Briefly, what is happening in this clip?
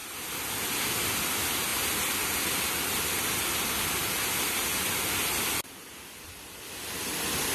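Waterfall pouring into a plunge pool.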